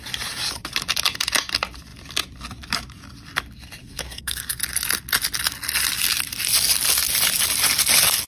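Plastic and card packaging of an L.O.L. Surprise capsule clicking and crackling as the lid and clear plastic dome are pried off, then steady crinkling of a paper wrapper being unwrapped, which cuts off abruptly near the end.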